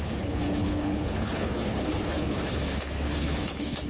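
A steady low rumble, with a few light clicks and knocks of plastic action figures being handled in a plastic basket from about three seconds in.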